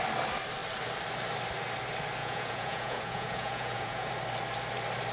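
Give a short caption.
Flotec electric pump switched on and running steadily: a constant motor hum with a higher steady tone, over rushing water as it circulates fresh water through the flushing bucket.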